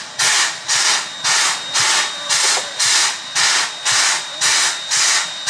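Steam locomotive chuffing as it moves off slowly with its train: evenly spaced hissing exhaust beats with a low thump in each, about two a second.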